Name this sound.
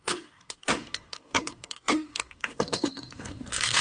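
hatchet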